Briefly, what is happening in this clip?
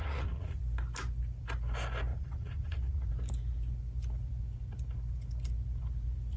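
Small black binder clip and beading cord being handled on a tabletop.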